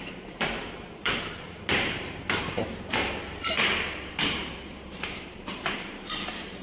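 Footsteps on concrete stairs, about one and a half steps a second, with a light ringing clink on a few of them.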